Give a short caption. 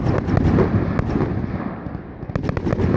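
Aerial fireworks going off in quick succession: a constant run of bangs and crackling.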